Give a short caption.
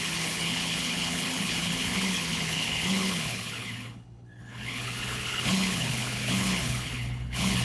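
A Traxxas TRX-4's Titan 550 brushed motor and drivetrain whirring under throttle after a few clicks.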